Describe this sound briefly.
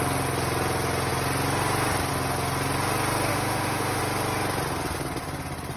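Briggs & Stratton Power Built 19.5 hp lawn tractor engine running at a steady speed.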